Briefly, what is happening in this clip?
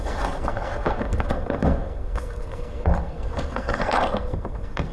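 A small cardboard box being opened by hand: its inner tray slid out and a power adapter lifted from it, with irregular scrapes, rustles and light knocks. A faint steady hum sits underneath.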